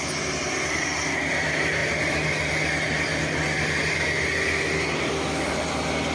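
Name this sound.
tractor engine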